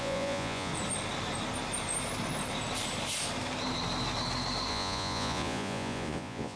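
Fire truck driving along a street, its engine and road noise heard from the open rear hose bed. The engine grows louder for a couple of seconds a little past halfway.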